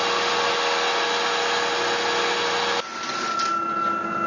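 CNC router spindle running and cutting sheet aluminum for the flap skins, a steady whine over cutting noise that stops abruptly about two and a half seconds in. A fainter steady high whine follows.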